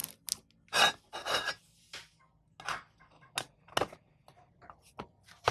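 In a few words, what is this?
plastic wrapping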